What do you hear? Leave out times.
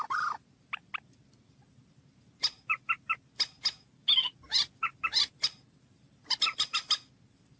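Common moorhen calling.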